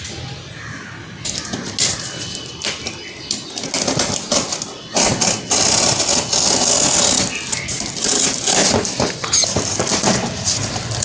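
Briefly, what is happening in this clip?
Yellow utility knife slicing packing tape and cardboard on a shipping box, with irregular scraping, tearing and crinkling as the box is cut and pulled open.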